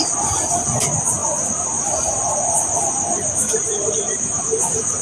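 Tailor's shears cutting through blouse lining fabric, with faint snips and cloth rustle, under a steady high-pitched insect-like trill.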